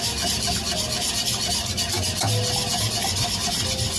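Wire whisk beating a thick cream cheese and milk sauce in a stainless steel saucepan: a fast, steady scraping rhythm, with one sharper clink against the pan about two and a half seconds in.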